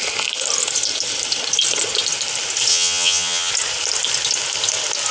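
Gram-flour pakora batter being dropped by hand into hot oil in an aluminium karahi, the oil sizzling and crackling with many small pops. The sizzle starts sharply as the first batter goes in.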